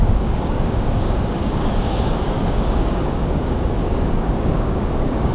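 Ocean surf breaking on a rocky shore: a steady wash of waves, with a wave's hiss swelling about two seconds in, and wind buffeting the microphone.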